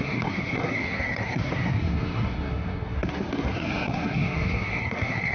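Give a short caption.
Fireworks finale: a dense, continuous run of aerial shell bangs and crackling.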